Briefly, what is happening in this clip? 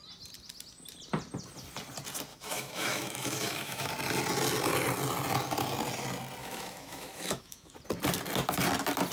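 Cardboard shipping box being cut open with a box cutter: the blade scraping and slicing through packing tape and cardboard, with crackling, rustling and knocks as the flaps are handled.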